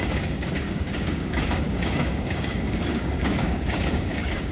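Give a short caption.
A freight train's cars rolling past close by: tank cars, lumber flatcars and covered hoppers, their steel wheels rumbling and clicking steadily over the rail joints.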